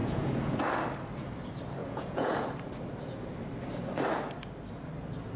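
Three blows of a Halder dead-blow hammer with yellow replaceable inserts striking stone paving, evenly spaced about a second and a half apart, each a sharp hit with a short fading tail.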